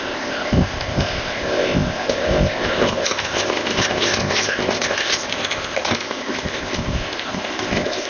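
Mountain bike rolling fast down a rough dirt singletrack: tyres running over dirt, rocks and roots, with the bike clattering and rattling at each bump. Wind rumbles on the microphone.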